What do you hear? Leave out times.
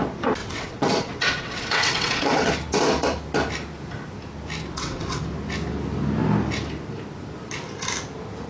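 Small steel parts clicking and clinking as they are handled and fitted together: rods set into a plate, washers and nuts picked up and placed on a wooden bench.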